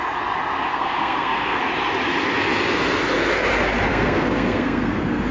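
An aircraft passing overhead: a steady rushing noise that swells to its loudest about four seconds in, its pitch sliding slowly downward as it goes by.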